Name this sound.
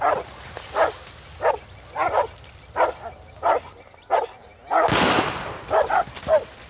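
dog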